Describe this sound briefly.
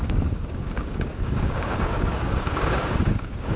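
Wind buffeting the microphone of a skier's camera during a fast run down a groomed piste, with the steady hiss and scrape of skis on the snow.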